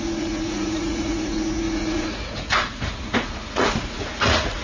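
A faint steady hum that stops about two seconds in, followed by four short light knocks or clicks, like small objects being handled.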